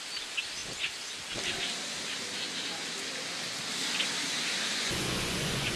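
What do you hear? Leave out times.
Steady hiss of rain with scattered short, high ticks.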